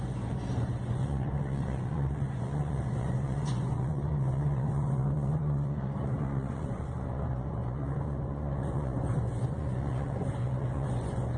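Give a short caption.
Car engine and tyre noise heard from inside the cabin while driving along a rough dirt forest track.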